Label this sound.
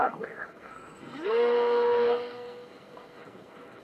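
voice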